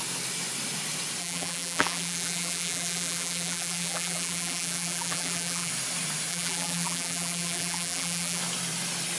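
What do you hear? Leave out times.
Kitchen faucet running a steady stream of water into a plastic baby bathtub of bubbly water.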